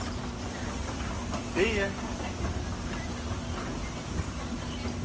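Escalator machinery running: a steady motor hum over low rumbling from the moving steps.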